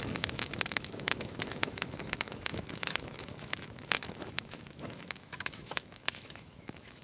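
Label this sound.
fire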